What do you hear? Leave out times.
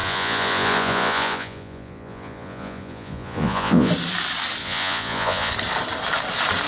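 Small hard grey pellets rattling and clinking, in long spells of steady rattle broken by a few sharp knocks.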